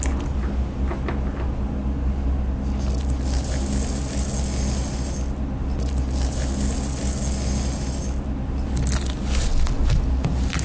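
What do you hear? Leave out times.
Clear slime full of chunky glitter being squeezed, pressed and poked by hand, giving wet crackles and sharp popping clicks.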